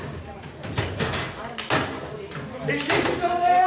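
A few sharp wooden knocks and a slam as the illusion's large blade panels are pulled out of the wooden boxes, then a held voice sound near the end.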